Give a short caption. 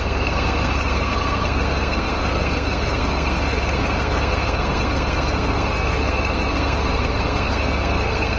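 CAT D11 bulldozer's diesel engine running steadily at idle while its air-conditioning system takes on refrigerant, a deep unbroken rumble with a steady high whine over it.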